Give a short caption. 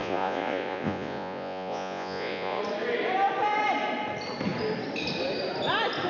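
Basketball game in a large gym: a ball bouncing on the hardwood floor a few times, with voices of players and spectators throughout.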